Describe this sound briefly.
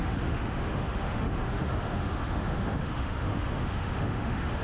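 Steady road and wind rumble heard from a vehicle riding through city traffic.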